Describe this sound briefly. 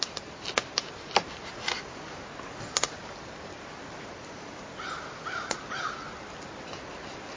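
A bird calling outdoors.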